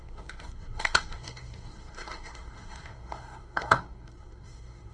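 Trading card packaging being handled: soft rustling of cardboard and paper with a few sharp taps, the loudest about a second in and just before four seconds in.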